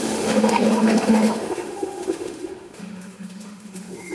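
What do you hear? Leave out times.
Compressed air blown through tubes into glass jars and pitchers of water, bubbling and gurgling in several voices at once.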